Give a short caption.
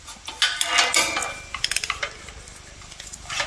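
Scattered light clicks and rattles of hands working a small engine's wiring harness, pulling at a stuck bullet connector and handling multimeter test leads.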